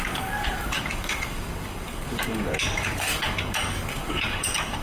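Irregular metallic clicks and clinks of a combination wrench working a bolt on a HOWO truck transmission housing and steel transmission parts being handled, with the sharpest clinks a few seconds in.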